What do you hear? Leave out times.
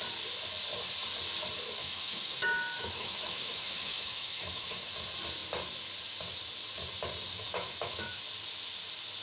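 Chopped tomatoes sizzling in hot oil with fried onions, ginger and garlic in a metal pot, stirred with a plastic spatula.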